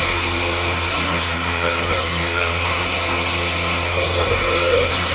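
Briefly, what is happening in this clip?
Lionel model train running on the layout: a steady mechanical hum with a low electrical buzz.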